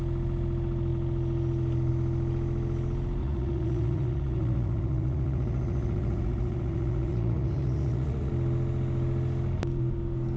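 Diesel engine of a Takeuchi TB235-2 mini excavator running steadily as the arm and bucket dig, heard from inside the cab, with a steady whine over the engine's rumble. A single sharp click about nine and a half seconds in.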